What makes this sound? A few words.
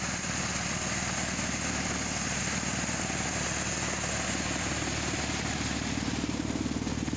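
thresher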